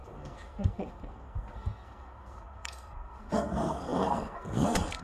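A few scattered knocks and scuffles, then loud, rough growling and snarling in two long bursts near the end, over a faint steady drone.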